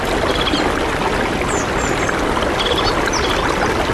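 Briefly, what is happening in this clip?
A river flowing steadily, with a campfire crackling over it in a handful of sharp pops.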